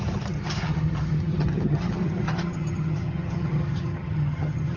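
An engine idling steadily, with scattered clicks and light knocks over it.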